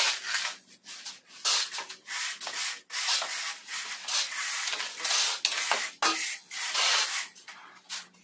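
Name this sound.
trowel scraping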